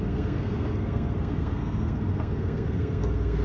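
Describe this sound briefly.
Boat under way at speed: its engine running steadily.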